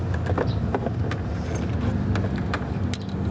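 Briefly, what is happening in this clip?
Light metallic clicks and taps from hands and tools working on parts in a car's engine bay, over a steady low background hum.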